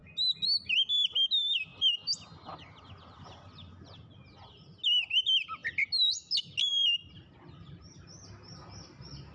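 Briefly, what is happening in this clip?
Oriental magpie-robin singing in full voice.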